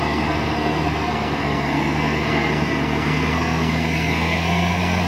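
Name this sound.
truck engine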